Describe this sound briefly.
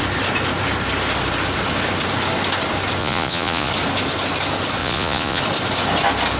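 Orange grading and sizing machine running: a steady clatter and rattle of its rollers and chain with oranges rolling down the sizing chutes, over a steady low hum.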